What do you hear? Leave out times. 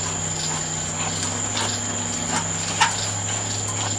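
A spoon scraping and tapping against a metal saucepan while stirring thickening instant mashed potatoes, with irregular clicks.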